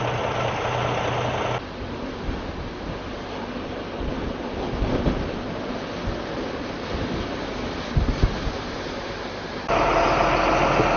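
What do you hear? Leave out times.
Semi-truck diesel engines idling, in several short cuts.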